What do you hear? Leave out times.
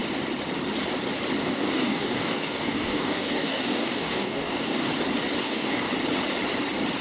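Heavy rain on a moving car, heard from inside the cabin: a steady, loud wash of rain on the roof and windshield and tyres on the wet road.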